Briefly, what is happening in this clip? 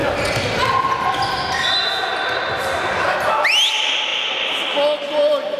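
Handball game play on an indoor court: the ball bouncing and slapping on the hard floor and into hands, with players' shouts and calls throughout and reverberating in the large sports hall.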